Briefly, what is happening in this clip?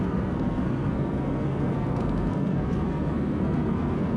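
Car driving at steady speed: a continuous low rumble of engine and tyre noise with a faint steady high tone.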